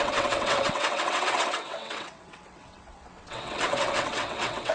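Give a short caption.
Electric sewing machine stitching through coiled cotton clothesline rope in three short runs, stopping and starting between them, with a few clicks in the pauses.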